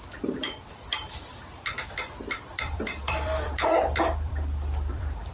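A red fox and a cat playing at close quarters: a string of irregular soft clicks and taps, with a short squeaky whine about halfway through and a brief one near the end. A low rumble sets in about halfway.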